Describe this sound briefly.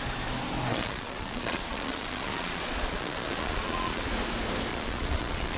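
Multi-outboard powerboats running at speed, a steady engine hum under the rushing noise of hull spray and waves.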